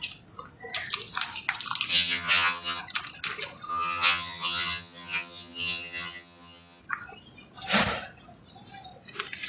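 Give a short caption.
House crows pecking at food in a plastic bowl and on concrete: many quick, irregular taps and clicks, with bird chirps mixed in.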